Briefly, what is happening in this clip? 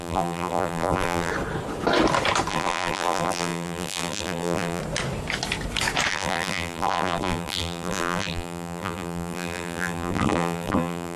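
Desk handling noises: scattered clicks and crinkling as small wrapped parts are handled.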